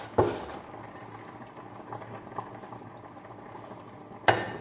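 Metal box grater knocking twice on a ceramic plate, about half a second in and near the end, each knock with a short ring. Between the knocks there is faint scraping and rustling from the dried chortan (pressed dried matsoni) being grated and its crumbs being worked by hand.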